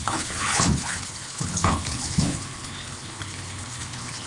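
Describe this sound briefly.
A wooden spoon stirring and scraping meatballs through thick gravy in a nonstick frying pan, in irregular strokes.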